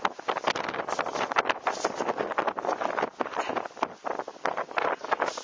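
Snow shovel scraping and crunching through snow in a dense, irregular run of strokes, with wind buffeting the microphone.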